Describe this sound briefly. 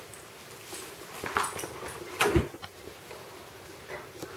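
Husky puppy and ferret scuffling in play: scattered soft thumps, scrapes and rustles of fur and paws on a cushion.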